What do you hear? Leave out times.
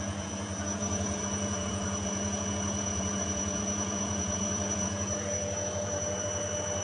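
Beko front-loading washing machine running: a steady motor hum with a thin high whine.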